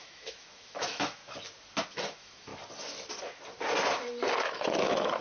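Handling noise: a few light knocks, then loud close rustling and scraping about three and a half seconds in, as a cardboard box is moved right up against the microphone.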